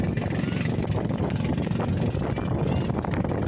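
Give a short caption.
Boat engine of a motorized bangka running steadily under way, a dense low rumble close to the microphone.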